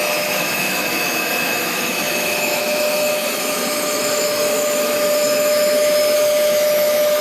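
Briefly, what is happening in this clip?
2011 Hoover Spin Scrub Max Extract 77 carpet shampooer running steadily with a constant whining hum, its suction motor pulling water back out of wet carpet.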